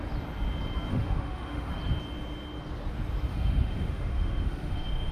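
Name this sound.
ambient rumble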